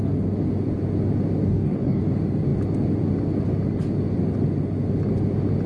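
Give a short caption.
ATR 72-600 turboprop in flight, heard inside the cabin next to its Pratt & Whitney PW127 engine and propeller: a steady, loud drone with a strong low hum.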